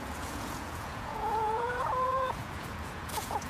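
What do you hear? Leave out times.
Hens clucking as they forage.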